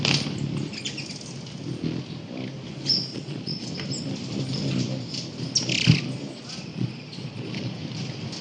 Hummingbirds clustering around feeder at Café Colibri near entrance to Monteverde Cloud Forest Reserve. A quadraphonic recording mixed binaurally. Zoom H2 placed very close to feeder.